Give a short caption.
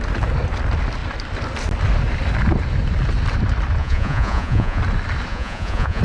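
Mountain bike ridden over a rocky dirt trail: wind rumbling heavily on the microphone, with tyre noise and scattered clicks and clatter from the bike.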